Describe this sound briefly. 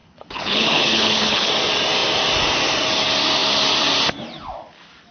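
Bosch Aquatak 125 electric pressure washer running and spraying through a snow-foam lance.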